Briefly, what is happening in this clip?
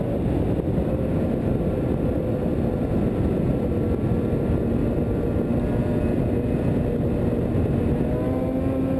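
Snowmobile engine running at a steady cruising speed over a dense rushing noise of wind and track. The engine note sags a little early on.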